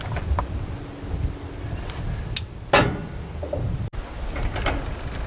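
Clunks and knocks from handling tools and heavy cable: a sharp click at the start and one louder knock about three seconds in, over a low rumble.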